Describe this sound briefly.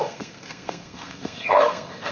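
Dogs barking faintly, a string of short barks.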